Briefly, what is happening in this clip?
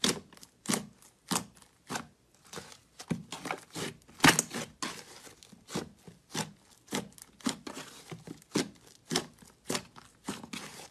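Hands pressing, poking and squeezing slime, giving quick bursts of sharp crackling clicks and wet pops.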